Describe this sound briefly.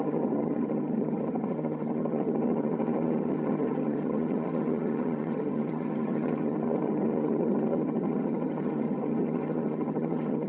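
MD 500-series light helicopter flying low.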